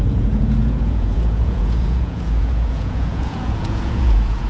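Street ambience: a low, uneven rumble of traffic on a town street, with wind buffeting the microphone.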